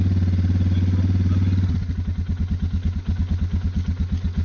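Suzuki DR650's single-cylinder four-stroke engine running steadily, then about two seconds in the revs drop to a slower, uneven idle with each firing beat heard separately.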